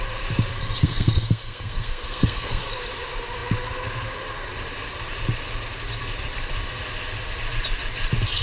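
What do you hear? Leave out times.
Electric go-kart driven fast on an indoor track: the motor's whine rises and falls with speed, repeating through the laps, with brief bursts of tyre squeal in the corners. Wind rumble and rattling vibration on the onboard camera run underneath.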